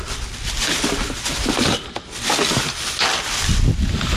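Rummaging through trash: irregular rustling and clattering of handled objects, with several short knocks.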